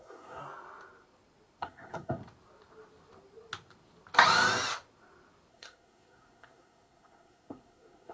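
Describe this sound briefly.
Power drill run in three short bursts, the motor's pitch rising in each, with a few small knocks from handling in between.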